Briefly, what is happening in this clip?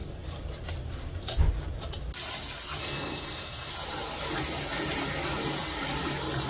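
A few sharp snips of scissors cutting herb stems.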